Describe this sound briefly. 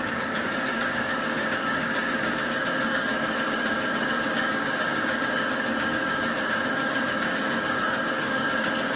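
Grinding machine running steadily, its abrasive wheel grinding the rotating welded-up bus wheel hub, a steady whine over a grinding hiss. It is taking down hard weld build-up on the wheel seat in passes of 0.15–0.2 mm.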